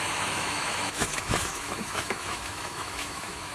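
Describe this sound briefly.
Small electric centrifugal water pump running with a steady hum while water gushes from its outlet pipe and splashes onto the ground.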